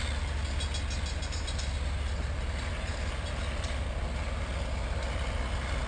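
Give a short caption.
Diesel switcher locomotive's engine running with a steady low rumble.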